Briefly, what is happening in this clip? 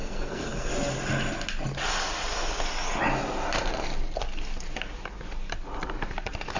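Scattered small clicks and rustling from handling a tabletop flip-number scorecard as its number cards are turned over.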